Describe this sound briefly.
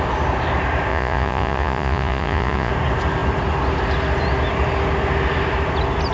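Steady low rumble of distant vehicle traffic over a rural field, with a few faint, short, high bird chirps scattered through.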